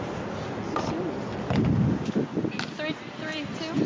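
A single sharp smack about a second in, with people talking in the background.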